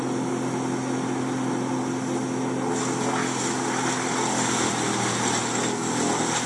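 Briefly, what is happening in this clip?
Heavy tree-service equipment engines running steadily: the grapple crane truck and wood chipper at work.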